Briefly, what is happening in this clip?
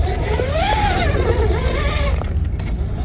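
Electric motor and geartrain of a Yikong YK-4083 Bronco RC crawler whining as it climbs over rocks. The pitch rises and falls with the throttle, coming in three spurts.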